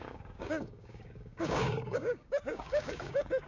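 A lion growls, loudest about one and a half seconds in, followed by a quick run of short, high, rising-and-falling whimpering cries, about three a second.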